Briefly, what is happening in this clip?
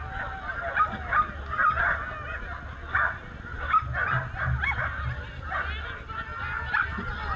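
Several excited dogs barking almost nonstop, in quick overlapping yaps and barks, typical of dogs waiting to race in flyball.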